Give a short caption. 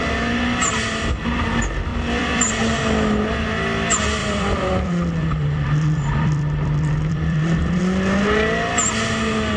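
Nissan 180SX engine revving hard as the car is thrown around a cone course.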